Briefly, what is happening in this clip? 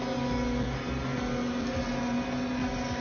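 Dekcel DEK-1625M cardboard cutting plotter running as its knife head cuts 6 mm cardboard.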